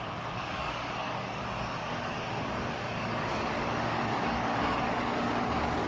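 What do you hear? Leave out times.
Road traffic noise.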